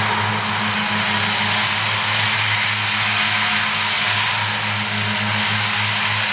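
Claas Cougar 1400 self-propelled mower running steadily while mowing: a constant low engine drone under a broad, even hiss from the mower units cutting grass.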